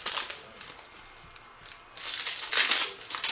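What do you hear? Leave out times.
Plastic trading-card pack wrappers crinkling and tearing in irregular bursts as retail packs are ripped open and handled.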